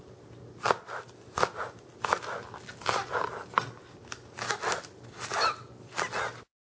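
Chef's knife slicing scallions into thin rounds on a plastic cutting board: a run of short knife strokes against the board, irregularly spaced at about two a second. The sound cuts off suddenly near the end.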